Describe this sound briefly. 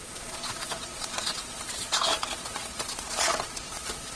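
Foil wrapper of a 2015 Bowman Draft trading-card pack being torn open and crinkled: a run of faint crackles.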